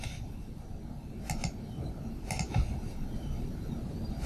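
Computer mouse clicking three times, each click a quick pair of sharp ticks, over a low background hum.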